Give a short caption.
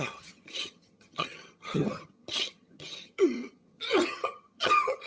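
A man sobbing.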